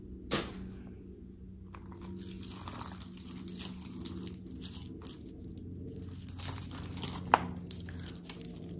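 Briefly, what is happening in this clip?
Hands handling costume jewelry: beaded necklaces and chains rustling and clicking against each other, with a few sharper clicks scattered through, over a steady low hum.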